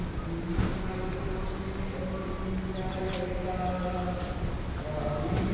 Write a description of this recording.
Walking in a small alley, Traffic Sound